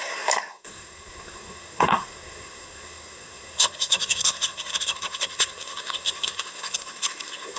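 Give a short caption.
Electric hand mixer whipping cream in a glass bowl.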